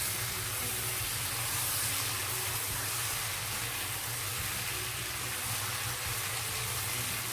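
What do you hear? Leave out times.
Chicken pieces sizzling as they fry in oil in a pot, the sizzle swelling as the lid comes off, with a spatula stirring them.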